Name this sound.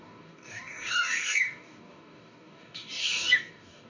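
baby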